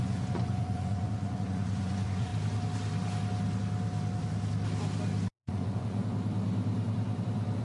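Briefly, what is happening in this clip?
Steady low drone of a ship's engine, heard on deck while under way. The sound cuts off abruptly a few times at edits.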